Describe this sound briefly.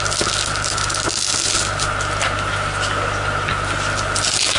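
Sticky lint roller rolled across a diamond painting.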